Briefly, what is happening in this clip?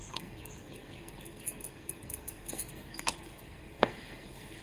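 Scattered light clicks and taps from handling glass ink bottles and a dropper over a work surface, with metal bangles clinking on the wrist.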